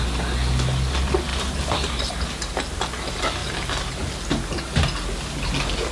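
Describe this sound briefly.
A cat rummaging in a cardboard fried-chicken bucket and chewing scraps.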